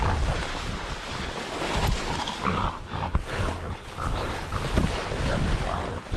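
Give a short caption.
Leaves and branches rustling and snapping with scattered sharp cracks as someone pushes through a dense thicket, with wind and handling noise on the microphone. Under it, low animal grunts from an animal in the brush.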